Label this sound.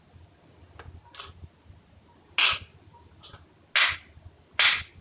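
hand on fan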